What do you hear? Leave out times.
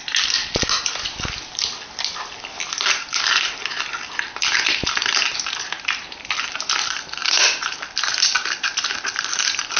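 Weimaraner puppy chewing a raw chicken wing held in a hand: wet gnawing with many irregular crunches as the bone and gristle crack between its teeth.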